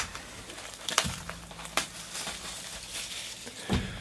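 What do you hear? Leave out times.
Clear plastic wrapper of a baseball card pack being torn open and crinkled as the cards are pulled out, a run of scattered sharp crackles and clicks.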